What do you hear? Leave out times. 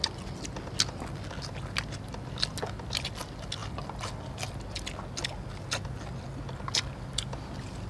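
People eating with their hands: scattered smacks, clicks and crunches of biting and chewing, with a few short falling vocal sounds of appreciation.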